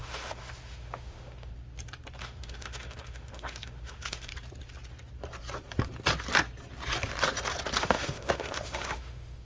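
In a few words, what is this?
plastic bag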